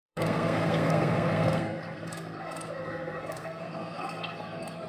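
Diesel engines of a JCB 3DX backhoe loader and a tractor running. The sound is louder for about the first two seconds, then eases to a steady lower running note.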